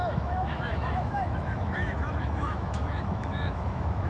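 Distant, overlapping voices of people calling out across an open sports field, over steady outdoor background noise.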